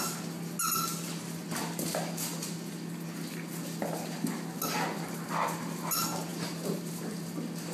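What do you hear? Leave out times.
American pit bull puppies playing with their mother, giving short high yips and squeaks now and then. A few sharp clicks and scuffs come from the hard floor.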